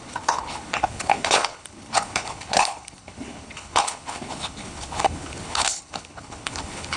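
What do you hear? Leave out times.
Utility knife cutting the small tabs off a black plastic downspout adapter.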